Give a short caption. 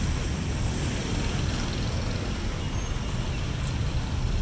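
Steady low rumble of city road traffic.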